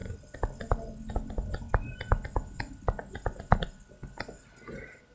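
Stylus tapping and scraping on a pen tablet while handwriting a short formula: a run of small, irregular clicks that thins out after about four seconds.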